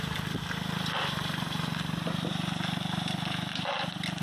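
The water-cooled engine of a home-built garden tractor running steadily at idle, with no throttle hooked up, while the tractor is driven slowly. A short sharp knock stands out a little before the end.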